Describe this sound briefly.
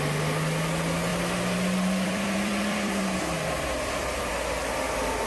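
Turbocharged Toyota 1HZ straight-six diesel running on a chassis dyno, heard from inside the cab on a very lean tune. It revs up in three quick rises, holds a steady note.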